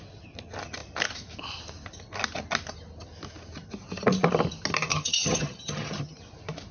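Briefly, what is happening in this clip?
A hand hacksaw cuts a threaded metal rod in quick strokes.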